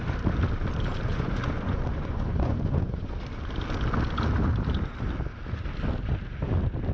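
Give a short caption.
Heavy wind buffeting the microphone, a loud, steady rumbling rush of air with no break.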